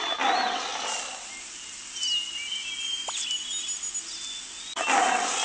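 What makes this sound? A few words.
animal roar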